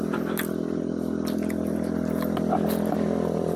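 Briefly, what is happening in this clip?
A motor vehicle's engine running at a steady pitch, growing steadily louder.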